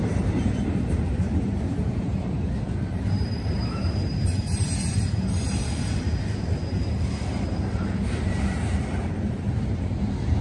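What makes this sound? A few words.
freight train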